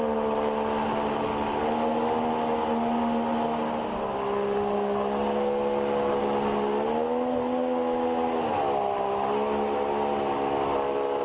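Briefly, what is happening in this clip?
50 hp two-stroke outboard motor with a water-jet drive pushing an inflatable boat upriver, running loud and continuous.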